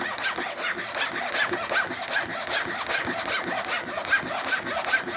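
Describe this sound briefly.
Japanese pull saw cutting tenon cheeks in a small wooden block: quick, even strokes in three runs.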